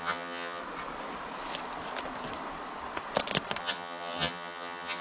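Footsteps pushing through forest undergrowth, with twigs cracking and brush rustling in a cluster of sharp snaps in the second half, the loudest just before the end, over a steady background hiss.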